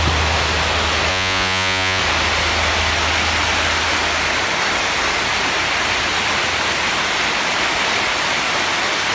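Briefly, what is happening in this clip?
Water pouring over a concrete dam spillway and churning below it, a steady rushing roar of white water.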